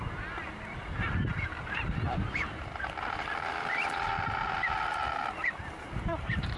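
Nazca boobies calling during the attack on the juvenile: harsh honking, with one long drawn-out call a little after halfway and short rising notes scattered throughout. A few low thumps also come from the scuffle.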